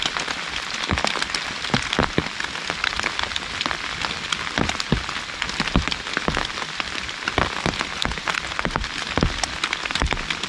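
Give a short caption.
Steady rain falling on an umbrella, with frequent loud, irregular taps of single drops striking over a constant hiss.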